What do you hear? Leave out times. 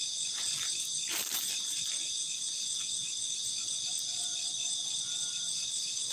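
Steady chorus of night insects trilling at several high pitches, with occasional short clicks and rustles.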